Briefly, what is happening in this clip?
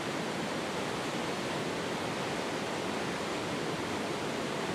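Small mountain-stream waterfall pouring over rock ledges into a pool: a steady, even rush of falling and churning water.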